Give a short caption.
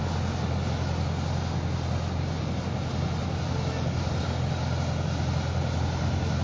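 Mahindra 575 tractor's diesel engine running steadily at low speed, driving a tractor-mounted hydraulic rotary road-sweeper brush that scrubs the asphalt with a steady hiss.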